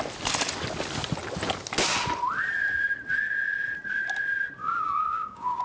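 A dense rustling clatter of soldiers charging through brush, which cuts off about one and a half seconds in. A person then whistles a slow tune of long, clear held notes that rise at first and then step down.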